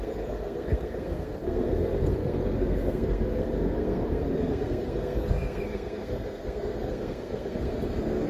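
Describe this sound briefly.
A car driving slowly in town traffic: steady engine hum and road rumble.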